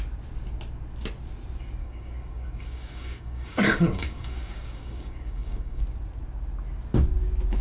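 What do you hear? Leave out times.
Shrink-wrapped trading card boxes being handled on a table, with small rustles and taps, over a steady low hum.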